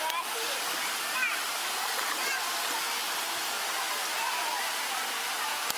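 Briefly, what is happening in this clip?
Water spraying from a dolphin-shaped wading-pool fountain, a steady rush of falling water with some splashing.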